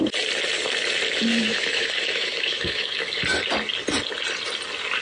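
Chicken pieces sizzling steadily as they brown in melted butter in the stainless-steel inner pot of an electric pressure cooker. A few sharp clicks of metal tongs against the pot come between three and a half and four seconds in, as the pieces are turned.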